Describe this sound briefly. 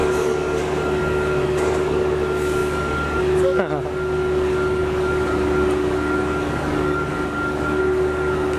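Plastic pipe extrusion line running in a factory hall: a steady machinery hum made of several constant tones over a low drone.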